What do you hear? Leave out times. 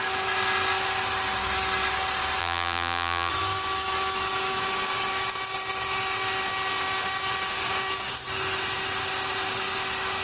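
DIY CNC router spindle running an end mill through a 3 mm milky-white acrylic sheet: a steady high whine over the hiss of the cut.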